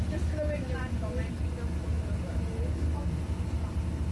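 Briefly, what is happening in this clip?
Leyland Panther bus's diesel engine idling steadily, heard from inside the saloon.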